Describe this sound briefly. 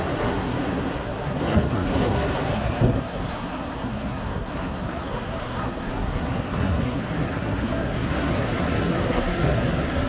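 Surf breaking and washing over a low rocky reef shelf at the waterline, a steady rushing that swells and eases with each wave.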